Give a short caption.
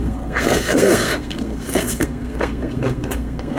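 A person chewing and crunching mouthfuls of spicy napa cabbage kimchi close to the microphone.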